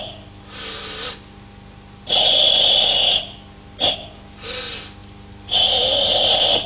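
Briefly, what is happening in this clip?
Forceful ibuki breathing of the Kyokushin Sanchin kata.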